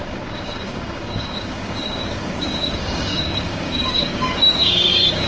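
Steady street background noise with a thin, high-pitched tone that comes and goes in short dashes, growing louder a little after five seconds in.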